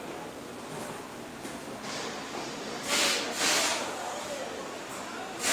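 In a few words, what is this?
compressed air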